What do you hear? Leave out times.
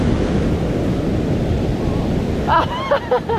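Ocean surf breaking on a beach, with wind buffeting the microphone.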